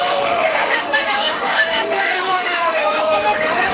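A crowd of protesters shouting and talking all at once, many loud voices overlapping with no pause.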